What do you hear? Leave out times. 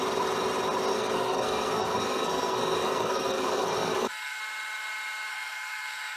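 Schaublin SV52 milling machine running a 16 mm end mill through a cast iron straightedge casting.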